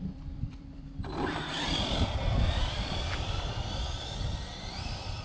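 Electric motor and drivetrain of a 1:10-scale RC drag truck whining hard as it launches about a second in, the pitch climbing as it accelerates on a speed-run pass, over a rush of tyre and wind noise. It fades out near the end.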